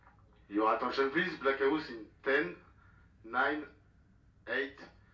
Soundscapes > Indoors
Blackout Announcement – Saint-Nazaire Shipyard Field recording captured at the port of Saint-Nazaire, France, during the scheduled “blackout” at a cruise-ship construction site. Recorded on a Zoom H5 with the XY stereo capsule. Subtle reverb from the metal structures gives the voice a haunting, resonant quality. Use this sound for: industrial scenes, documentary moments, shipyard atmospheres, or any project needing the texture of a live announcement in a large acoustic space.